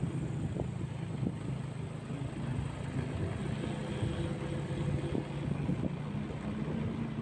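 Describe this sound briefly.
Motorcycle engine running steadily at cruising speed, with wind and road noise from riding.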